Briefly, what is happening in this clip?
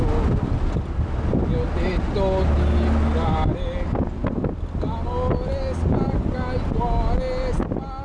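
1972 Alfa Romeo Spider 1600's twin-cam four-cylinder engine under way. Its revs rise and fall as it is driven through the gears.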